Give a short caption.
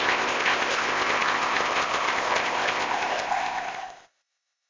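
Audience applauding, with cheering whoops rising and falling over the clapping.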